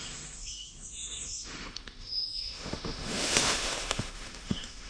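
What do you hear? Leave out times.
Songbirds singing: repeated quick runs of high, falling chirps over a faint outdoor background.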